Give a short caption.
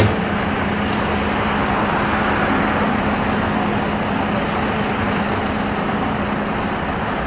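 Steady road traffic noise, a continuous hiss of passing vehicles with a low engine hum underneath.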